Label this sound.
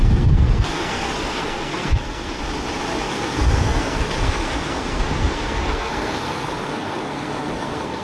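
fountain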